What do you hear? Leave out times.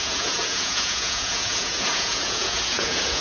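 Steady, even hiss with a couple of faint ticks, no frying involved.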